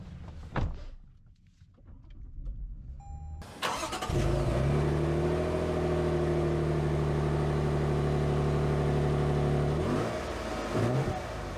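2023 Toyota Tundra's twin-turbo V6 cranking and catching about three and a half seconds in, then running at a steady fast idle that eases a little near the end. A click comes about half a second in and a faint chime just before the start; two brief louder sounds come near the end.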